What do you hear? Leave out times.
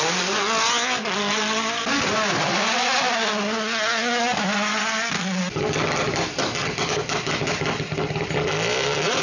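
Rally1 cars' 1.6-litre turbocharged four-cylinder engines revving hard and pulling away, the note climbing and dropping with quick gear changes.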